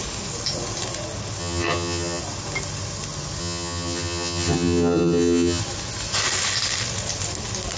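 Pork slices sizzling on the rack of a tabletop charcoal grill, a faint hiss at first that becomes much louder a little over six seconds in as the meat is turned with chopsticks. A single sharp click comes near two seconds in, and a short hummed voice sound rising and falling in pitch about five seconds in.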